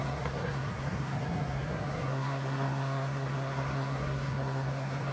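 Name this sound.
engine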